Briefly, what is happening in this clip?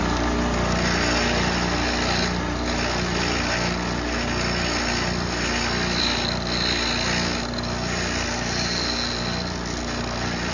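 Sears Craftsman bench grinder running, with a metal hole punch pressed against the spinning wheel in repeated short grinding strokes.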